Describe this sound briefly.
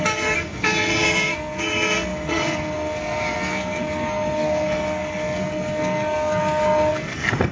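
Steady running noise of a passenger train heard from its carriage window, with road vehicle horns honking in short blasts.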